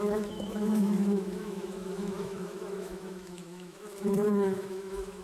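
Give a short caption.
Bees buzzing in a steady drone, as from many bees together.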